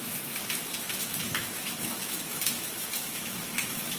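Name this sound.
rain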